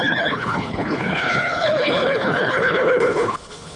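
A horse whinnying: one long call with a shaking tremolo, falling steadily in pitch, cut off abruptly about three and a half seconds in.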